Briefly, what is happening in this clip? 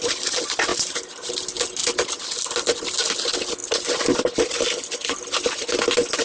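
Plastic bubble wrap rustling and crinkling as it is handled and peeled back from a package, a string of irregular small crackles and clicks.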